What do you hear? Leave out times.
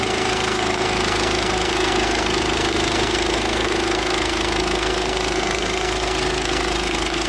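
Woodland Mills HM126 portable bandsaw mill running steadily under load, its gas engine driving the band blade through a log as the head is pushed along the cut.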